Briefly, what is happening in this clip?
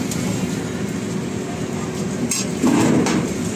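Food-truck kitchen ambience.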